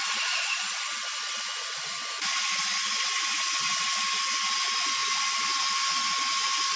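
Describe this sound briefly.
Horizontal band sawmill blade cutting lengthwise through a large squared timber.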